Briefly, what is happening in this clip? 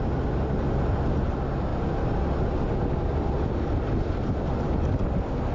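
Motor scooter riding along a road at a steady speed: an even rush of wind and road noise over its engine running at a constant pace.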